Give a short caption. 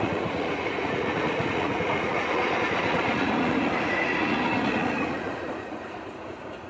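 Electric suburban train passing close by at speed: a steady loud rush of wheels on the rails.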